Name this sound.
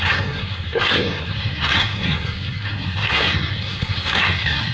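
grass cutter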